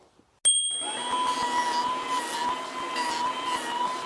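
Wahuda benchtop jointer running, coming in abruptly about half a second in with a steady, high motor whine over an even rushing noise.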